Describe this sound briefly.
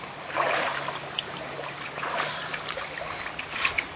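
Water splashing and sloshing in irregular bursts as a person wades through a shallow stream.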